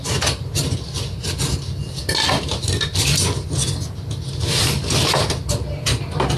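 Loose craft-foam pieces being handled and pressed into place in a foam maze: scattered light taps, scrapes and rustles, with two sharper knocks about two and five seconds in.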